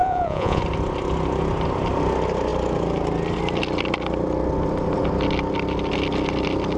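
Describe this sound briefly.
Go-kart's small engine running steadily as the kart drives around the track, heard from on board.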